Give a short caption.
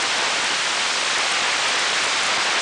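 Loud, steady rush of wind and engine noise in the open cockpit of a 1942 Boeing Stearman biplane in flight, the airflow over the microphone drowning out any distinct engine note.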